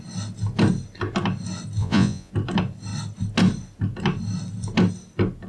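A 5 mm slotting tool scraping down through a cast aluminium bore on each stroke of the milling machine's quill, cutting an internal keyway in light 0.05 mm passes, at about two strokes a second. A steady low hum runs underneath.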